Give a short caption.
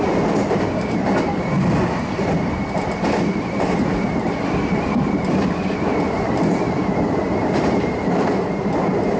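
Meitetsu electric commuter train running at speed, heard from inside the front car: a steady rumble of wheels on rails with scattered rail-joint clicks and a thin, slightly wavering high whine.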